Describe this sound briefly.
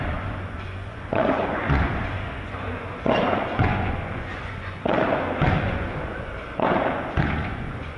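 Padel rally in a large echoing hall: repeated sharp hits of the ball off solid padel rackets.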